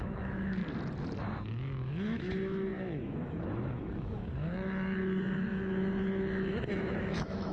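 A 2021 Sea-Doo RXP-X's supercharged three-cylinder engine revving as the rider works the throttle through a buoy turn: the note climbs, falls away briefly, then climbs again and holds high. Behind it is the rush of water spray and wind on the mic.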